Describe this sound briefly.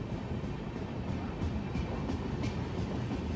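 Indian Railways passenger coaches rolling past a platform.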